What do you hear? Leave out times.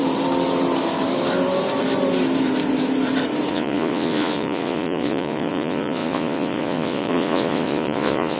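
A steady motor drone whose pitch shifts slowly a few times.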